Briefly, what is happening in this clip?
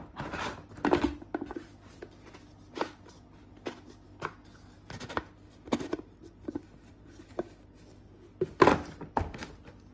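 Unpacking a Bosch PFS 5000 E paint sprayer: its hard plastic parts knock and click against each other and the cardboard box as they are handled, in irregular bursts with rustling of packaging in between.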